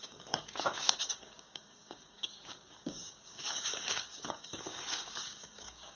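Paper rustling and crinkling as a large printed LP insert is handled and folded, with sharp crackles early on and a longer, denser stretch of rustling from about three seconds in, as the record's paper inner sleeve is handled.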